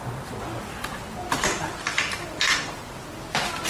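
About half a dozen sharp clicks and light knocks at irregular intervals, starting about one and a half seconds in.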